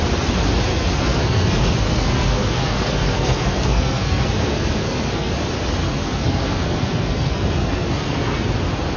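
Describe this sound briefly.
Steady rushing of a mountain river flowing over rocks in a gorge, an even hiss and roar.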